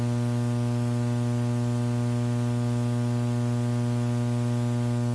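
Steady electrical mains hum on the audio line: one low, unchanging buzz with a stack of evenly spaced overtones, and nothing else.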